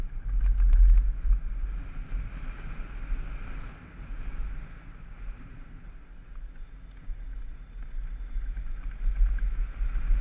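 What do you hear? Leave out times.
Wind rumbling and buffeting over a helmet camera's microphone during a fast downhill mountain bike descent, swelling and dropping with the rider's speed, over the rolling noise of the tyres on a dry, packed-dirt jump trail.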